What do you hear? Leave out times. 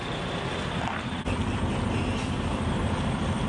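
Semi-truck's diesel engine running steadily close by, with a few faint clicks along the way.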